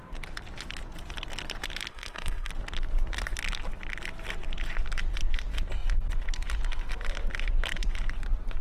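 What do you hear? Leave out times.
Plastic-foil wet cat food pouch crinkling and crackling as it is handled and squeezed out into a plastic bowl.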